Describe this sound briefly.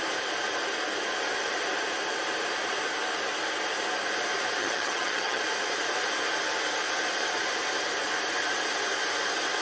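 Two gas torches burning with a steady, continuous hiss, their flames heating an O1 tool-steel blade for hardening.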